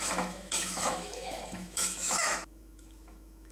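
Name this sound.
spatula stirring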